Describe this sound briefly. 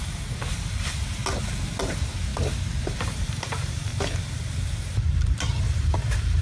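Metal spatula clacking and scraping against a metal pan as pieces of eel are stirred and fry, with a light sizzle.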